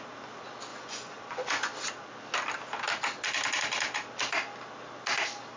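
Computer keyboard keys being pressed to change and save BIOS settings. A few single clicks, then a quick run of taps, with the loudest pair of clicks about five seconds in.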